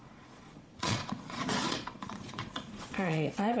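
A Fiskars sliding paper trimmer cutting a strip of scrapbook paper: a sharp click about a second in as the blade carriage engages, then about a second of scraping as it slides along the rail through the paper.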